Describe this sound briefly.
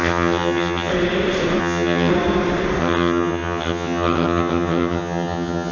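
Echoing indoor swimming-pool hall.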